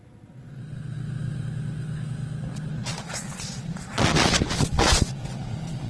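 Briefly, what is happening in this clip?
Small ride-on double-drum asphalt roller running steadily as it compacts a fresh asphalt patch.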